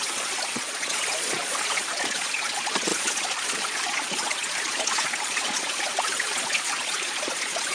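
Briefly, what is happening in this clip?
Shallow forest stream flowing over rocks, a steady rushing.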